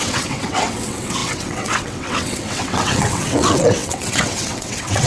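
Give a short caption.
A group of young pit bull-type dogs play-fighting: irregular short vocal noises from the dogs amid scuffling.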